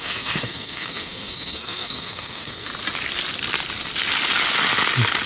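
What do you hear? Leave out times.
Steady high-pitched buzz of insects in the forest, with two brief faint whistling chirps, over soft crackles of dry leaves and loose soil being scooped and handled by hand.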